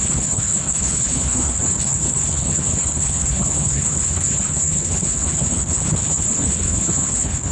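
Steady, high-pitched insect chorus, one unbroken tone without pauses, over a low rumble.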